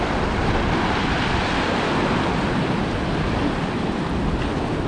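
Small waves breaking and washing up a sandy beach: a steady rush of surf, with wind on the microphone.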